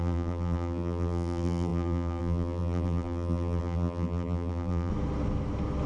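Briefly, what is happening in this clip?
JCB 4CX ECO backhoe loader's four-cylinder diesel engine running steadily under load as the front bucket pushes snow, heard inside the cab: a constant low rumble with a whine on top that drifts slightly in pitch.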